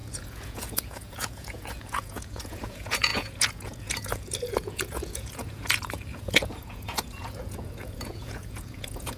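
A person eating pork blood soup (lueat plaeng) with a metal spoon: wet slurps, chewing and mouth smacks with scattered clicks, over a low steady hum.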